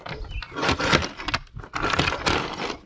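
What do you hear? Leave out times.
Steel saw chain clinking and rattling in quick irregular clicks, with short scraping drags as the links are pulled apart and slid across a tabletop while the chain is untangled.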